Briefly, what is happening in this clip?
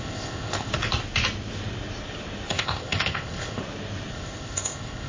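Computer keyboard being typed on in short bursts of quick keystrokes, as a number is entered.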